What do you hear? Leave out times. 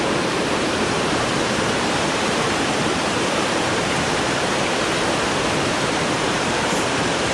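Steady rush of a flowing river's current.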